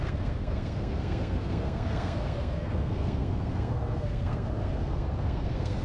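Wind buffeting the microphone on a small sailboat under sail, a steady low rumble with the rush of sea and hull underneath. A faint, slightly wavering whine comes and goes over it.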